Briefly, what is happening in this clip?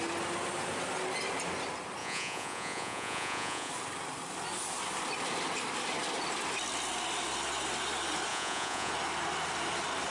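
Heavy diesel trucks crossing a railway level crossing: engines running under load and tyres rattling and knocking over the rails.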